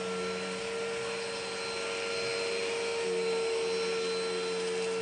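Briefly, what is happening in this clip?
Bissell Helix upright vacuum cleaner running on carpet, its motor giving a steady whine.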